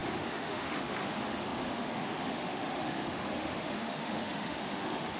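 Steady outdoor background noise, an even rushing hiss with no distinct sounds standing out.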